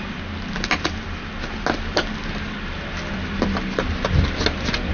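Packaging being handled: a few sharp clicks and light crinkles from bubble wrap and a taped cardboard box. Near the end come lighter ticks as a blade slits the box's packing tape.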